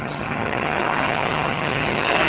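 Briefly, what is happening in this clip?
A six-ship formation of L-39 Albatros jet trainers passing overhead, their turbofan engines a loud rushing jet noise with a high whine.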